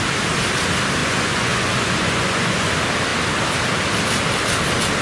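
A steady rushing hiss, and from about four seconds in, quick short rasps of a hand saw cutting through a live hazel stem.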